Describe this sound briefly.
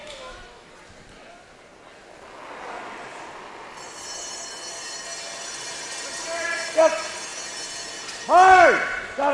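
Curling stone sliding down the ice as sweepers brush in front of it.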